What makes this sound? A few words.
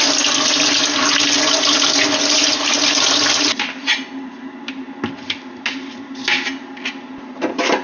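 tap water, knife chopping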